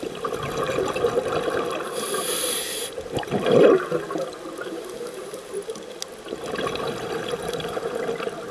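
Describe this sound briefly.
Scuba diver breathing underwater through a regulator.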